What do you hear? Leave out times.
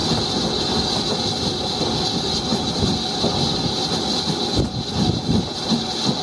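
BR Standard Class 4 2-6-4T two-cylinder steam tank locomotive under way.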